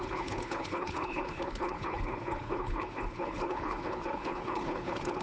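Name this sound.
model train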